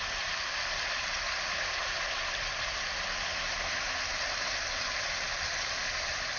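Beef rouladen searing in hot clarified butter in a cast-iron Dutch oven: a steady, even sizzle of meat frying hard.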